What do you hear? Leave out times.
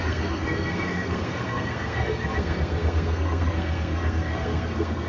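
Diesel locomotive idling at close range: a steady low rumble with a thin, steady whine above it.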